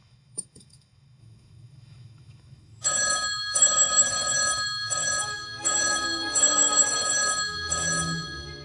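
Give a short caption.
Telephone ringing: two long rings.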